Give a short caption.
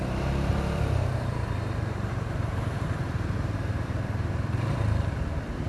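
Motorcycle engine running on the move, with road noise.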